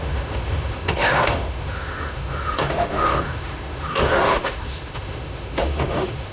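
A spatula scraping and stirring prawns and crabs around a metal wok in about four separate strokes, roughly a second and a half apart.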